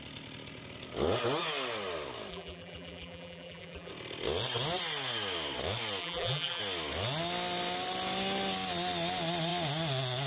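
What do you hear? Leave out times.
Stihl MS 460 two-stroke chainsaw.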